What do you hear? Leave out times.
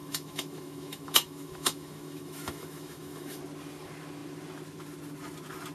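Hands moving and handling a copper-plated tube-circuit chassis on a cardboard-covered bench.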